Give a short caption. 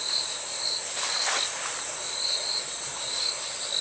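Insects calling: a steady high-pitched drone.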